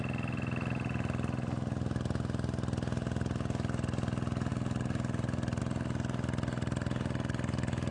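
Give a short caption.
Vikyno RV 125-2 two-wheel tractor's single-cylinder diesel engine running steadily as its cage wheels churn through a flooded paddy field.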